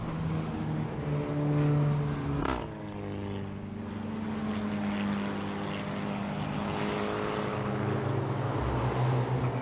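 Car engine pulling under load, with a sharp gear change about three seconds in, then a steady note that climbs slowly in pitch as it accelerates.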